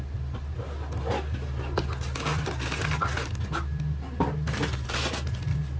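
Tissue-paper wrapping crinkling and rustling as it is pulled off a metal tablet stand and out of its cardboard box, with a few light clicks and knocks from the stand and box; the sharpest click comes about three seconds in.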